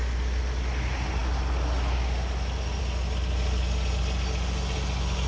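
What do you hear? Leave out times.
Engine of a Hydrog ZSK-500 road-repair machine running steadily with a deep low hum.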